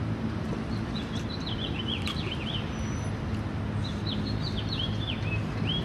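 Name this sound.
bird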